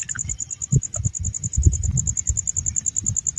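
A cricket chirping: a faint, high, rapid and evenly pulsed note that keeps a steady rhythm, with soft low knocks and rustles underneath.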